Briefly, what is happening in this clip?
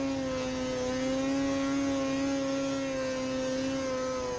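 Modified 2006 Ski-Doo Rev 600cc two-stroke snowmobile engine running at lower revs.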